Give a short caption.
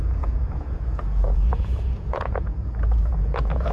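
Low steady rumble of a car idling, heard from inside the cabin, with frequent short clicks, scrapes and rustles from a handheld phone being moved around.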